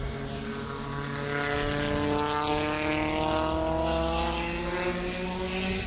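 A WTCC touring car's turbocharged 1.6-litre four-cylinder engine accelerating out of the corner, its pitch rising steadily. It is loudest a little under halfway through.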